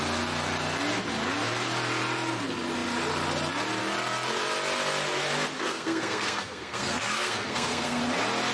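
Monster truck engine revving repeatedly, its pitch climbing and dropping several times as the truck drives across the dirt.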